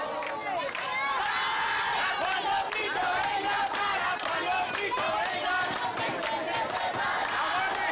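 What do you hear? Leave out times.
A crowd singing a Christian hymn together, many voices at once, loud and steady.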